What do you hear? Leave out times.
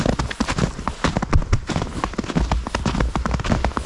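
Hikers' footsteps crunching through fresh, untracked powder snow at a steady walking pace, each step a cluster of small crackles.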